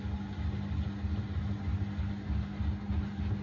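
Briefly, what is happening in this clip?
Samsung WW90T684DLHS7 front-loading washing machine running its drum: a steady motor hum over a pulsing low rumble.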